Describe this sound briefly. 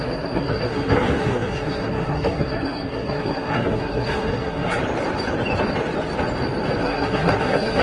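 Kobelco SK500LC tracked excavator on the move, its steel tracks squealing and clanking: a steady high squeal runs throughout over continuous machine noise, broken by many short clanks.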